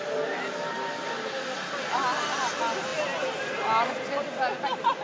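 Crowd chatter in a large sports hall: many overlapping voices, with a few people calling out in the middle of the stretch.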